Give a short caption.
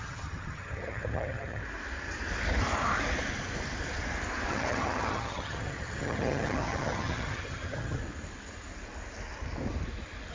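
Wind buffeting the microphone over the hiss of traffic passing on a wet road, with a few swells as vehicles go by.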